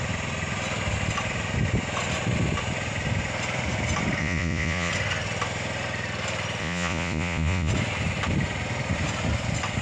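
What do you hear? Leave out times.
Small engine of a riding vegetable transplanter running steadily as it plants along the bed, with a few brief low thuds.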